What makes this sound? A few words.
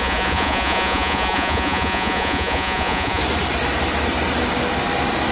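locomotive engine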